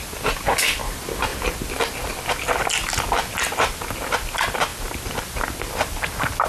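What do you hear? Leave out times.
Close-miked chewing and biting of raw young radish greens (yeolmu) bibimbap, a steady run of short crisp crunches from the uncooked stems.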